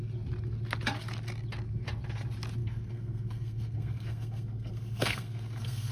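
Scraping and knocking of a phone being handled against a vehicle's window frame, over a steady low hum, with sharp knocks about a second in and again past five seconds.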